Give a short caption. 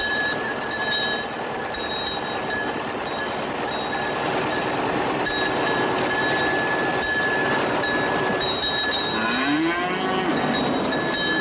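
An old fire engine's bell ringing with rapid, uneven strokes, each leaving a high ringing tone.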